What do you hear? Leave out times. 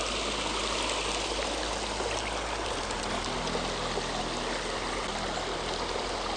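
Shallow creek water flowing and trickling steadily over rocks.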